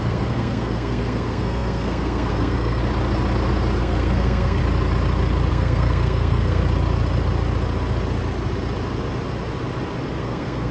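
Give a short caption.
John Deere 6430 tractor's diesel engine idling steadily, with a deep, even hum that swells slightly louder and softer now and then.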